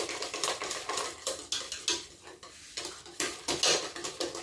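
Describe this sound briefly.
Wire whisk stirring butter into thick custard in a stainless steel pot, a continuous run of quick scraping clicks of the metal whisk against the pot's sides and bottom.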